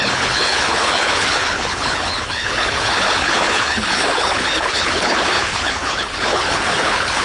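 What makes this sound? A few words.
water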